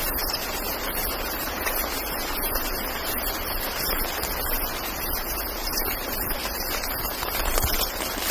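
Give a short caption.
Rainforest insect chorus of crickets and cicadas, a steady high-pitched shrilling with fast pulsing, over the soft hiss of light rain and dripping.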